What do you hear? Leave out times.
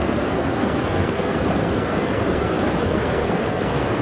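A creek flowing: an even, unbroken rush of running water that holds steady throughout.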